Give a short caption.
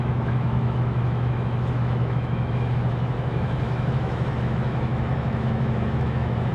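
The ferry MV Bute's machinery running while she lies berthed, a steady deep engine drone with a low hum.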